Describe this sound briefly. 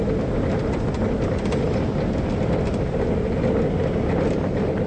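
Intamin hydraulic-launch roller coaster train running at speed through its circuit: a loud, steady rumble of the wheels on the steel track, mixed with wind rushing over the on-ride camera.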